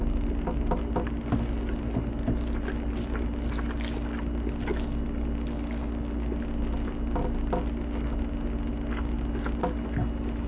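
Eating sounds: a metal fork stirring and scooping through a bowl of macaroni and cheese, with many small irregular clicks and wet chewing. A steady low hum runs underneath.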